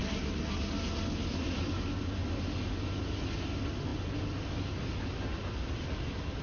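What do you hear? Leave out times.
Norfolk Southern diesel locomotives and an autorack freight train passing close by: a steady, loud rumble of engines and rolling railcars.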